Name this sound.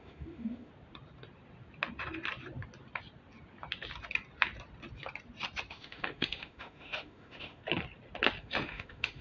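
plastic bag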